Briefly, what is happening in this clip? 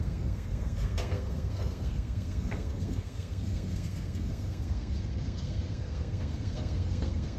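Boxcars of a CSX manifest freight train rolling past: a steady heavy rumble of steel wheels on rail.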